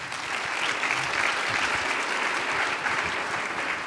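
Audience applauding, a steady crackle of many hands clapping that starts at once and begins to ease near the end.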